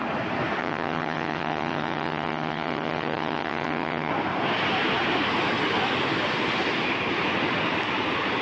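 Muddy floodwater rushing fast through a swollen stream channel: a loud, steady rushing noise that turns hissier about halfway through.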